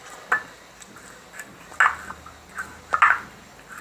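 Fingers and nails tapping and clicking against a cut-glass bowl while chewing gum is kneaded inside it: a few sharp taps, the loudest about halfway through and another a second later, with fainter ticks between.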